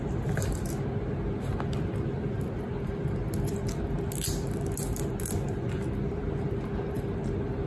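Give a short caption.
Scattered small clicks and crackles of raw shrimp shells and heads being pulled off by hand, over a steady low hum.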